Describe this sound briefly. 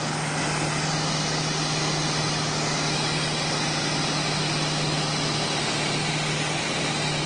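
Light aircraft's piston engine and propeller droning steadily, heard from inside the cabin, with a constant low hum under a wash of noise.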